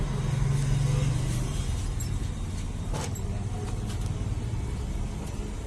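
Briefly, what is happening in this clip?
Steady low rumble of street traffic.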